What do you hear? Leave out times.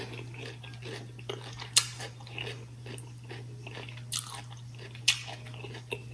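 A person chewing and biting rotisserie chicken, with wet mouth clicks and crunches scattered irregularly through, a few of them sharp and loud. A steady low hum runs underneath.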